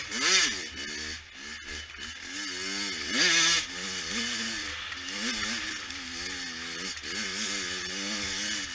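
100cc dirt bike engine revving up and down while being ridden, with two sharp surges in pitch, one near the start and one a little over a third of the way in, followed by quicker, smaller rises and falls.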